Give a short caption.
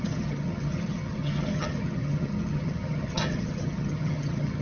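Pasta in a creamy cheese sauce sizzling in a skillet as a silicone spatula stirs and turns it, with a few light scrapes and taps of the spatula on the pan over a steady low hum.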